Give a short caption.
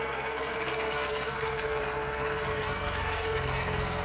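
Truck engine running as the truck drives along, heard from inside the cab, with steady road and wind noise.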